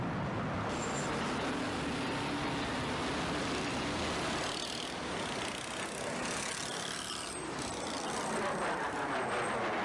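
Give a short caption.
Loud, continuous jet-engine noise of F-16 fighter jets flying past low.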